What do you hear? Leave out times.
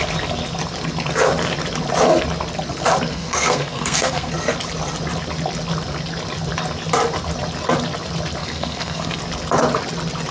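A faint steady hiss.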